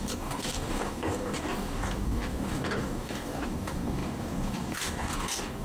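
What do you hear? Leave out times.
Two people eating dosa and doi fuchka with their hands: chewing and mouth noises, with scattered small clicks and taps of fingers and food against plates and bowls.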